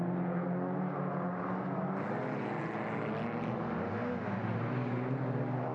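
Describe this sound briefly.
Several autocross race cars' engines running hard together on a dirt oval, their engine notes overlapping and rising and falling as the cars drive through the bends.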